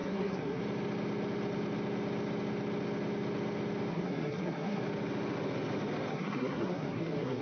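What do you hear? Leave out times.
Farm diesel engine running steadily under load, heard from inside a cab while a combine's unloading auger pours shelled corn into a grain cart. The engine's pitch dips slightly a few times.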